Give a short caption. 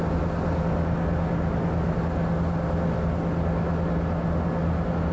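Steady low drone of a car ferry's engines heard on board while under way, a constant deep hum with a fainter higher tone over a rushing noise.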